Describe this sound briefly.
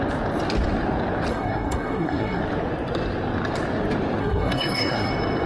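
Steady rumble of outdoor city background noise.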